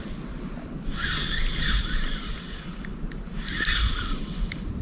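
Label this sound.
fishing reel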